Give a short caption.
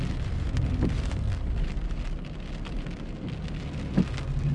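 Rain on a moving car's windshield and body, heard from inside the car over the low rumble of the engine and tyres on the wet road.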